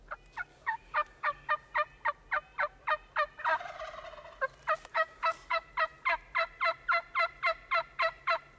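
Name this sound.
turkey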